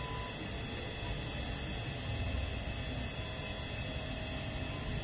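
CNC milling machine spindle running at high speed while a small engraving cutter mills the face of a metal piston die: a steady high-pitched whine of several tones over a low rumble.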